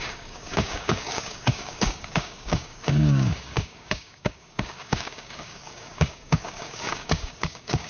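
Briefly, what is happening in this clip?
Small hand tool chopping into soil and plant stems.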